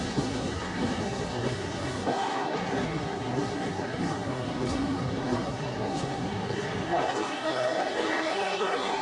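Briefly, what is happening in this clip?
Freight train hopper cars rolling past with a steady rumble of wheels and clickety-clack over rail joints.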